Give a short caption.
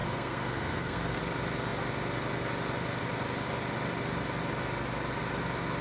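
A motor running steadily, a constant hum with several fixed pitches and an even hiss over it.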